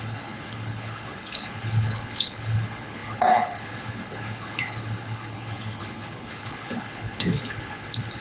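Thick curry bubbling in a metal wok while a wooden spatula stirs it, giving scattered clicks and scrapes, with one sharp knock of the spatula against the wok about three and a half seconds in.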